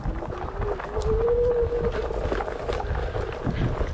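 Onewheel electric hub motor whining, its pitch rising as it speeds up, then holding before fading, over the rumble of the tyre on a dirt trail and wind on the microphone.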